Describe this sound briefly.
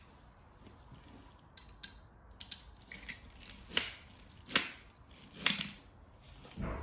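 Die-cast Hot Wheels toy cars clicking and clacking against one another as they are picked up, pushed and set down. A string of small clicks.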